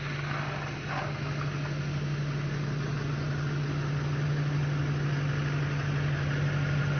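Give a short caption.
Chevrolet Silverado's 6.6-litre Duramax diesel V8 running at low speed as the pickup drives slowly up, a steady low hum that grows louder as it comes closer.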